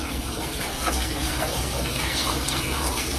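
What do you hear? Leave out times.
Water running steadily.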